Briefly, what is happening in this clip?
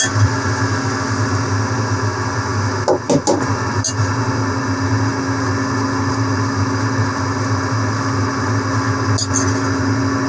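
Chopsticks and a metal turner clicking, knocking and scraping against a stainless steel saucepan while stir-frying noodles and vegetables, in scattered sharp knocks over a steady low hum.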